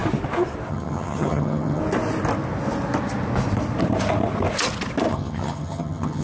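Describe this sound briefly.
Skateboard on concrete.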